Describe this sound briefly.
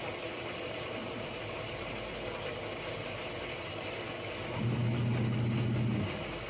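Water pouring into the tub of a Samsung Wobble top-loading washing machine as it fills, a steady hiss.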